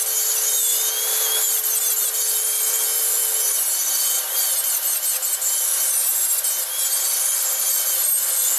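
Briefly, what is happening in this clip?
Electric angle grinder grinding a cast steel anvil, taking off the hard casting skin.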